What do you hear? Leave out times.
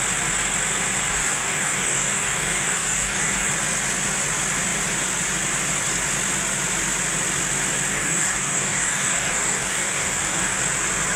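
Massey Ferguson 3065 tractor's diesel engine running steadily at working speed, heard from inside the cab.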